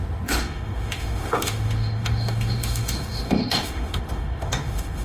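A few scattered, sharp metallic clicks of a wrench working a 13 mm bolt loose on the AC compressor mount, with a faint short hum about one and a half seconds in.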